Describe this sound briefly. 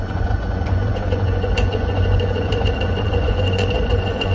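Small metalworking lathe running, its spindle turning a drill bit that is being hand-fed into a cast steam-engine cylinder to drill a steam passage: a steady motor hum.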